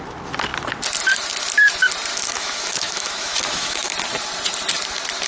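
Pen writing on paper: a scatter of faint scratches and light taps, with a few tiny squeaks about one and a half seconds in.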